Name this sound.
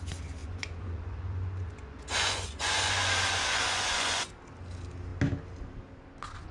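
oil spray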